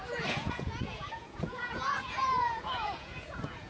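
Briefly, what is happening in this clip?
Children playing: fairly faint shouts, calls and high squeals from several kids, with a few soft thumps between them.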